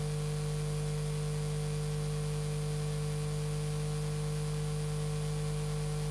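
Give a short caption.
Steady electrical hum: an unchanging low tone with a fainter higher tone over it, and nothing else.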